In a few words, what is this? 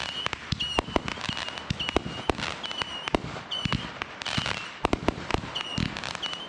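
fireworks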